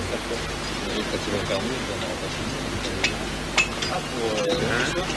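Indistinct voices of several people talking in the background, with a few short sharp clicks, the loudest a little past the middle.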